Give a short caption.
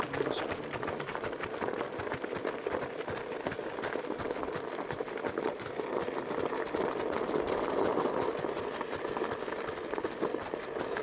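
Steady crunching and rattling of movement over a rocky gravel road, with a steady hum underneath and many scattered sharp clicks from the stones.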